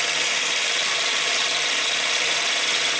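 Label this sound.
jigsaw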